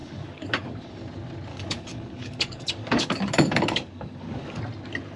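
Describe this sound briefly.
Wind buffeting the microphone and water noise around a small boat at anchor, steady with a few louder gusts.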